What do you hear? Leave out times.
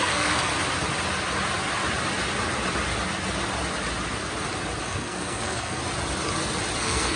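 Postwar Lionel O-gauge NW2 switcher train running on three-rail tinplate track: a steady rumble and whir of motor and wheels that swells and eases as the train comes nearer and moves away.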